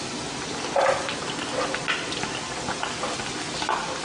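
Diced vegetables pushed off a plate into a frying pan with a wooden spatula: a few sharp knocks and clicks of spatula against plate and pan, the loudest about half a second in and another near the end, over a steady faint sizzle of garlic frying in oil.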